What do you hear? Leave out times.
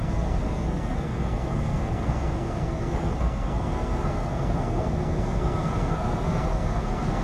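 Car engine and tyre noise heard from inside the cabin while driving uphill, a steady low rumble with a faint steady whine over it.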